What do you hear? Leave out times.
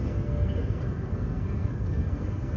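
Steady low rumble of outdoor background noise.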